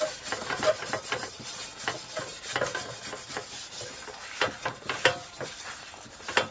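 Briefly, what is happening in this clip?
Rubbing and scraping as a gloved hand works a pad around the inside of a hot copper pan, wiping on the tin lining during retinning.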